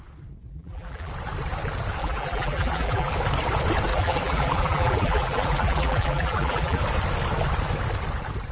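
Steady rush of falling water, as from a pool's sheer-descent waterfalls. It swells in after about a second and fades out near the end.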